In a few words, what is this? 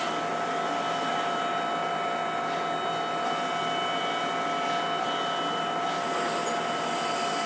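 machine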